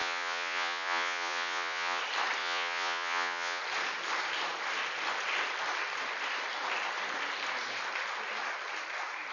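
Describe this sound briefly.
Concert audience applauding steadily.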